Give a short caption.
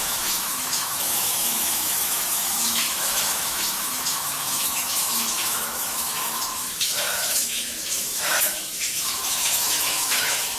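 Shower running, a steady hiss of water spraying down onto a person and a tiled wall.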